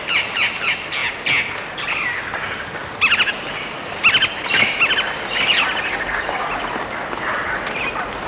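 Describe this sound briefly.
Parrot calls.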